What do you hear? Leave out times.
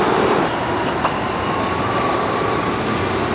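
A city tram rolling along a stop: a steady rumble of wheels on rails and running gear, carrying a held whine and a few clicks.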